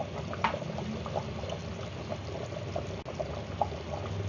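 Thick, flour-thickened mutton gravy simmering in a pot, with irregular soft plops and pops as bubbles break the surface, over a low steady hum.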